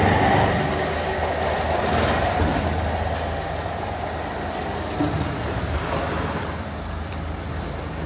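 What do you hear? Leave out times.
Train wheels squealing on the rails as a train passes, a wavering high squeal over a rumble.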